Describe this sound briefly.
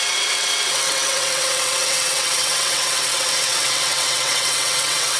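Electric chainsaw mill with a ripping chain sawing lengthwise through a log on automatic feed: a steady motor hum and whine with the chain cutting.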